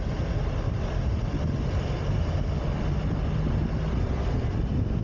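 Wind buffeting the microphone held outside a moving car's window, over the steady rumble of the car driving on a cobblestone street.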